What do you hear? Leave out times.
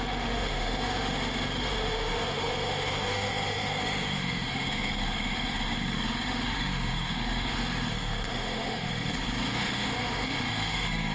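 KTM dirt bike engine heard from the rider's seat, running steadily at low speed.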